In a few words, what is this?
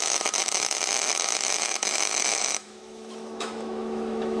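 MIG welder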